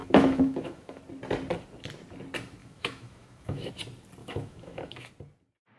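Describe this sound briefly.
Hard plastic car interior trim piece being handled and pressed on a wooden workbench: irregular clicks, taps and knocks with short pauses.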